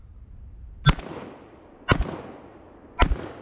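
Three rifle shots about a second apart, each sharp crack trailing off in an echo.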